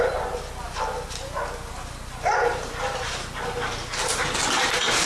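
Search-and-rescue dog barking twice, about two and a half seconds apart. From about four seconds in, a rustling, scraping noise grows louder.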